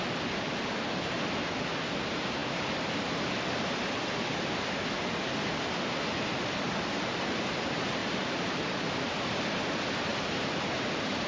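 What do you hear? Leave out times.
Great Falls on the Androscoggin River, running high: a loud, steady roar of water rushing over the rock ledges and rapids.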